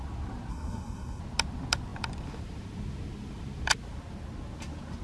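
Steady low rumble of a Ford V10 gasoline motorhome driving, heard from inside the cab, with a few light clicks.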